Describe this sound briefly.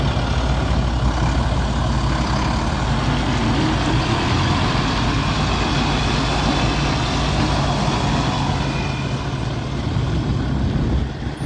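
Heavy truck engine idling steadily.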